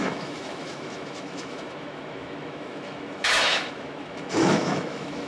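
A stainless steel scoop digs into a bag of dry puffed grain balls with a crunchy rustle, then pours them into a stainless steel bowl with a loud rattling clatter about three and a half seconds in. About a second later comes another shorter scrape-and-rustle as the scoop goes back into the bag.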